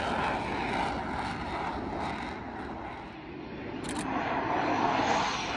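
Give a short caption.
Jet noise from the twin turbofan engines of an EA-18G Growler flying a low, gear-down landing-practice pass. The loud, continuous roar swells and eases several times.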